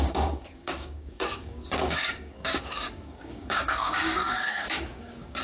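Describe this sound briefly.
A metal spoon stirring and tossing dry bhel puri mix of puffed rice and sev in a stainless steel bowl: irregular scrapes and clinks of spoon against steel, with the rustle of the dry puffed rice.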